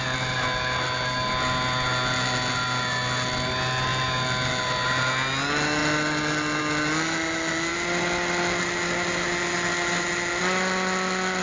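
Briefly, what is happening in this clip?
Radio-controlled model airplane's electric motor and propeller, heard close from a camera on the plane.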